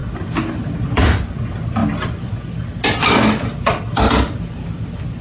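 Kitchenware being handled: a few sharp knocks and clatters, one about half a second in and a cluster around two and a half to four seconds in, over a low steady hum.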